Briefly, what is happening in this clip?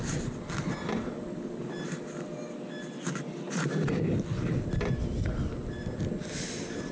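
Lauser Sauser alpine coaster sled running along its steel rail, wheels rumbling and rattling with frequent small knocks.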